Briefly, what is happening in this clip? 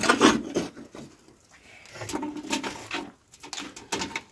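Glowing coals being raked with a wooden stick over and around a metal pot lid on an open fire: irregular clinks, knocks and scrapes in short bursts with pauses between, as embers are heaped on the lid for dum pukht slow cooking.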